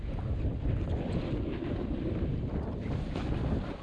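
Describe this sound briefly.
Wind rushing over the GoPro Hero7 Black's microphone, mixed with the snowboard sliding and carving through soft snow at speed.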